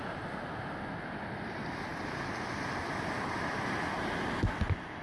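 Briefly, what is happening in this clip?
Ocean surf washing steadily onto a sandy beach.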